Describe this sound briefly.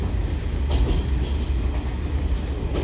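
KiHa 147 diesel railcar running along the line, heard from inside the car: a steady heavy low rumble from engine and running gear, with the wheels clicking over rail joints at irregular intervals.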